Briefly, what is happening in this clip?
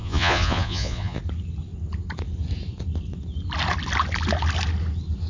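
Pond water splashing and sloshing as a cast net is gathered and worked by hand in waist-deep water, with a few louder splashes.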